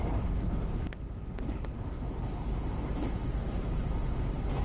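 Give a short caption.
Train running along the track: a steady low rumble with occasional sharp clicks and knocks.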